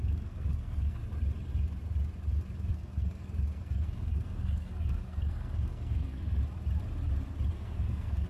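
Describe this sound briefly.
Heavy diesel engine of earthmoving machinery running with a fast, low throb.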